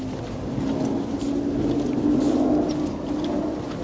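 A car passing along the street, its engine and tyre hum swelling to a peak a little past the middle and then fading.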